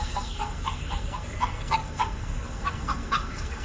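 Chickens clucking softly, a steady string of short, quiet clucks.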